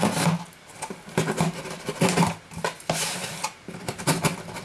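A cardboard parcel being opened by hand: an irregular run of rustling, scraping and short sharp knocks as the box and its packing are handled.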